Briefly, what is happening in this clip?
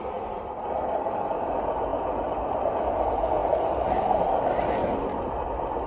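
1/10-scale RC crawler's 540-size brushed electric motor and drivetrain whirring steadily as it climbs loose dirt, with tyres scraping and rattling over soil clods.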